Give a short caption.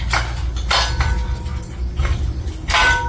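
Metal tools and parts clinking and clattering during hand work on an engine.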